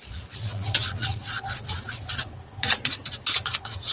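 Ink-blending brush rubbed and dabbed over paper, a soft scratchy swishing in many quick strokes that come thicker in the second half, as ink is blended onto die-cut paper flowers.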